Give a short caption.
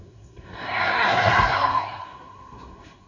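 A woman's slow, deep breathing: three audible breaths.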